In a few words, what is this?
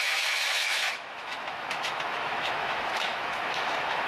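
spray can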